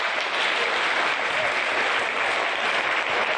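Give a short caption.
Audience of schoolchildren applauding: many hands clapping in a steady, even clatter.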